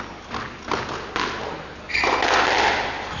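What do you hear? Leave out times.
Squash rally in an echoing hall.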